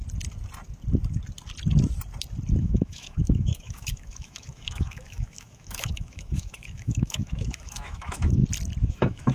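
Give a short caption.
Water slapping against a small wooden boat's hull in irregular low thumps, with scattered light knocks and clicks from the boat and the hand line being worked.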